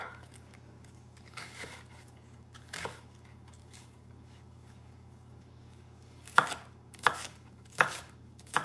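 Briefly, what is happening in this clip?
Chef's knife chopping an onion on a wooden cutting board.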